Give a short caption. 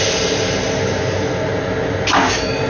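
Inside an M7 electric railcar's restroom: a steady hum, with sharp knocks scattered through.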